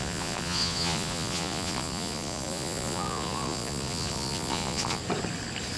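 Soft rustles and scattered faint ticks of a macaque walking over dry leaf litter, over a steady high insect drone. A faint short chirp comes about two and a half seconds in.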